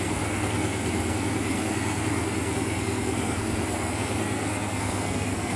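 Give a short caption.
Antonov An-2's nine-cylinder Shvetsov ASh-62 radial engine idling steadily with its four-blade propeller turning, a deep even throb.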